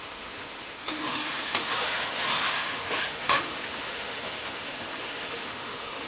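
A steel spatula stirring and scraping drumstick leaves and boiled mung dal in a kadai, with a few clicks against the pan, over a steady sizzle from the hot pan. The stirring stops about three and a half seconds in and only the sizzle goes on.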